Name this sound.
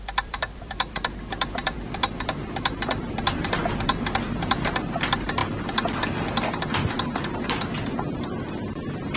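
clock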